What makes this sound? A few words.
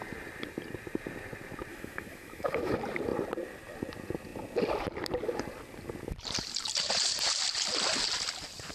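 splashing water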